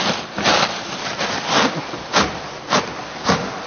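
Clear plastic stretch wrap being pulled off a wheel and bunched up, crinkling continuously with sharp crackles that come about twice a second in the second half.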